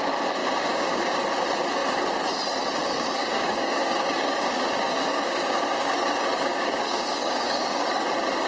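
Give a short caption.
Pence Bull Pup steam traction engine running.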